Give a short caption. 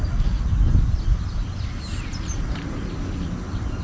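Outdoor ambience: a steady low rumble of wind on the microphone, with a few faint bird chirps.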